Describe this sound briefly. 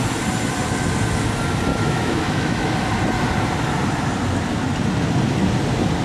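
SNCF Régiolis TER multiple unit pulling out of the platform and passing close by. Its drive whine rises in pitch as it picks up speed over a growing wheel rumble.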